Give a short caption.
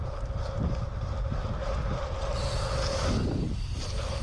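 Wind buffeting a bike-mounted camera microphone and tyres rolling fast over the track surface as a BMX bike is ridden around the track. A steady higher buzz runs under it and cuts out briefly a few times.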